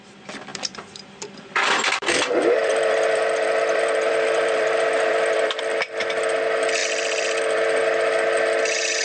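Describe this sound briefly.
Metal-turning lathe: a few knocks and clicks.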